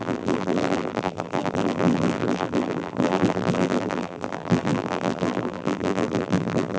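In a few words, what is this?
fireworks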